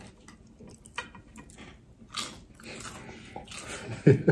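A person chewing crispy fried chicken, with soft crunches and small wet mouth clicks. A brief louder burst comes near the end.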